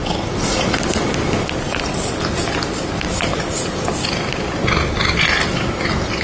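Domestic cat purring softly and steadily while licking a finger, with wet licking sounds and several sharp mouth clicks. The loudest clicks come as two quick pairs in the first half.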